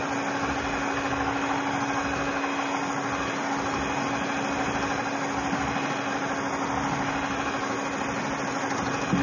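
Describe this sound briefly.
Electric hand mixer (Hamilton Beach) running at a steady speed, its whisk beaters whipping egg whites in a glass bowl as sugar is added gradually.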